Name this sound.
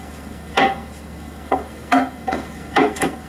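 rope clamp press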